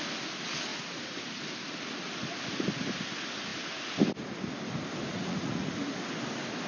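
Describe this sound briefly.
Ocean surf breaking and washing over the shoreline rocks.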